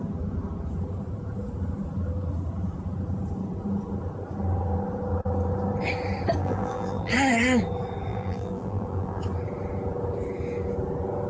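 Steady low rumble with a man stopping from chugging ice-cold beer out of a glass mug: a sharp click, then a short wavering vocal exclamation a little past halfway as the cold drink is too much to keep downing.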